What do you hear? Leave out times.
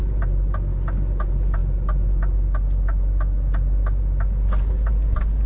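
Scania R500 truck engine running steadily, heard from inside the cab.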